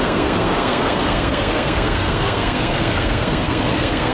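Loud, steady rush of falling water from a waterfall in a mountain stream.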